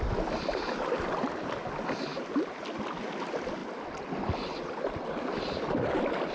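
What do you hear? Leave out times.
Shallow river current rushing steadily, with soft repeated swishes of fly line being stripped in by hand.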